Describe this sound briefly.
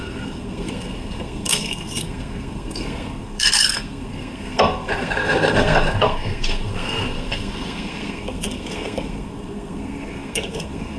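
Pliers breaking and picking off leftover shards of a vacuum tube's glass envelope, with sharp clinks of glass and pliers and several stretches of crunching, scraping glass.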